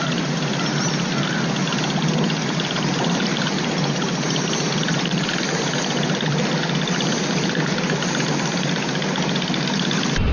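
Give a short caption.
Steady patter of light rain with the churn of a buzz bait being reeled across the pond's surface.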